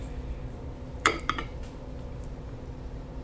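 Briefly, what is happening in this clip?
Knife and fork cutting through an English-muffin sandwich on a plate.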